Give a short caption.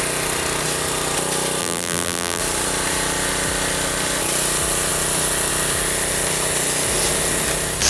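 Kärcher G 2200 gas pressure washer with its four-stroke engine running steadily under load while the wand sprays water through the black soap nozzle, the spray hissing against a vehicle's body panels.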